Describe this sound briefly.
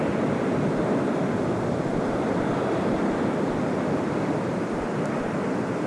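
Surf breaking on a rocky shore, heard as a loud, steady rush of noise with no separate crashes standing out.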